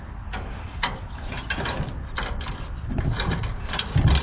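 Hand ratchet clicking in quick runs, with small metallic clinks of U-bolt hardware as it is worked on a Model A front end, and a brief low thump near the end.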